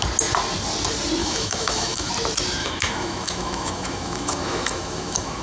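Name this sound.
putty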